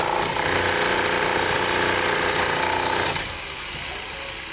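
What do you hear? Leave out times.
Corded electric demolition hammer running with its chisel point breaking up brick and concrete.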